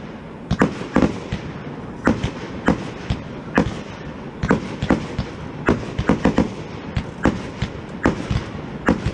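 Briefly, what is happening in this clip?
Fireworks going off around the neighbourhood.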